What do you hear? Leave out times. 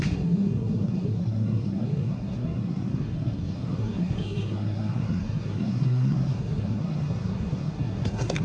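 Steady low rumble of background noise.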